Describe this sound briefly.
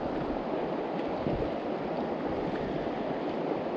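Steady rush of a mountain trout river, the Najerilla, flowing without a break.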